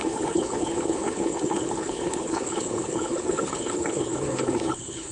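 Wood fire crackling under a lidded pot of fish curry bubbling on it, stopping abruptly about five seconds in. A steady high insect trill runs underneath.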